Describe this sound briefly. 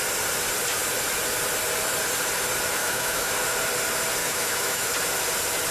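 Large band sawmill running steadily, its blade and drive giving a high whine over a hiss.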